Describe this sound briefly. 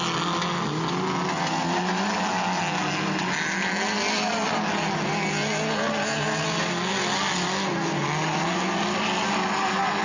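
Several small hatchback autocross race cars racing together, their engines revving hard, the pitch rising and falling over and over as they accelerate and back off through the corners.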